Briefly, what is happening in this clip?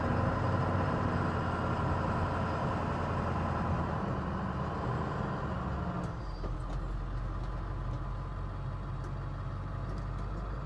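A 7.3L Power Stroke V8 turbo diesel in a 1979 Ford F350 running steadily.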